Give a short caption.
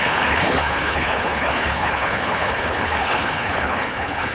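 Steady running noise of a moving type 156A passenger coach heard from inside the carriage: wheels on rails and air noise, with a few sharp clicks and knocks.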